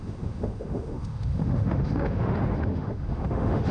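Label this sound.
wind noise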